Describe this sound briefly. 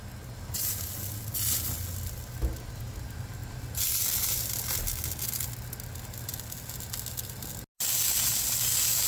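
Whole chicken sizzling and hissing on a rotisserie spit over a gas grill as fat and marinade drip, over a steady low hum.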